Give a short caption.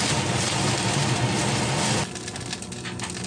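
Crinkling and rustling of a clear plastic bag and parchment paper as stacked pancakes are handled and packed, with a steady hum underneath.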